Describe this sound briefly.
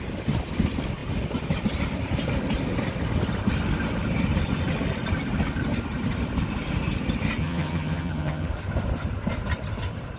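Heritage passenger train passing close by.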